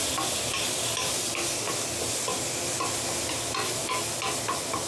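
Chicken feet, mushrooms and spices sautéing in oil in a stainless steel wok, with a steady sizzle. A wooden spatula stirs them, its strokes knocking and scraping against the wok two or three times a second.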